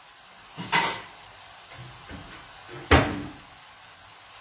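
Two sharp clunks of kitchen cupboard doors being shut, about two seconds apart, the second louder, with a few faint clatters between.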